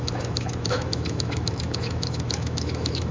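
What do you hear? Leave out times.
Nu-Calgon Thermo-Trap heat-absorbing compound foaming on a copper suction line, a dense fizzy crackle of tiny bubbles popping, over a steady low hum.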